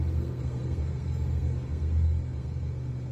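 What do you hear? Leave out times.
Gondola cabin of a detachable cable car running along its haul rope, heard from inside as a steady low rumble with uneven low surges.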